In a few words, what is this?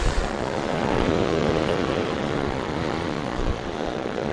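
waves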